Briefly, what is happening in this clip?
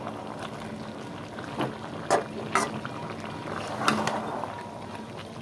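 Chicken, potato and onion curry bubbling in a steel pot as it cooks down (kosha) in its spices.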